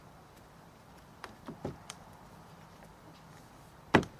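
Light plastic clicks and knocks as a GoPro extension pole is seated in a mount on a plastic kayak: a few small clicks about one and a half to two seconds in, then one sharp knock near the end.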